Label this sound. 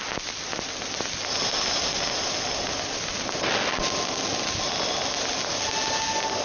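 static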